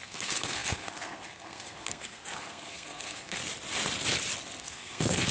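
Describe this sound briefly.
Leaves rustling and crackling as leafy shoot tips are snapped off a plant by hand.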